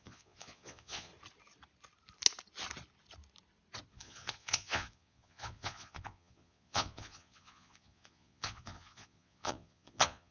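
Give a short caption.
Hands kneading, pressing and folding a lump of thick, sticky slime on a tabletop: irregular sticky pops, crackles and clicks as it is squeezed and pulled apart.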